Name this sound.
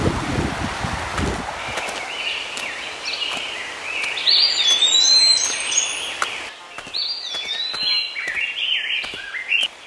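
stream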